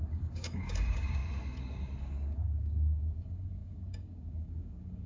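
Metal tweezers ticking against the needle bar and presser-foot parts of a JUKI coverstitch industrial sewing machine during rethreading after a broken thread. There are a few light clicks and a short rustle of thread and fabric about a second in.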